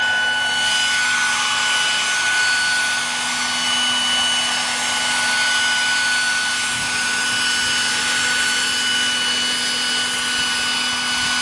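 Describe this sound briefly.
Radio-controlled scale MD 900 helicopter in flight, its rotors and drive making a steady whirring noise with a high, even whine.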